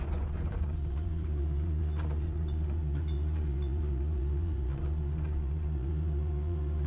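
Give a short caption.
Excavator's diesel engine running steadily, a low drone with a steady whine over it.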